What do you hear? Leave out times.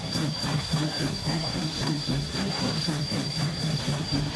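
1910 Swedish-built E2 steam locomotive heard from the footplate.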